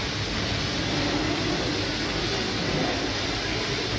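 Meat chops sizzling in oil on a hot flat-top griddle: a steady hiss.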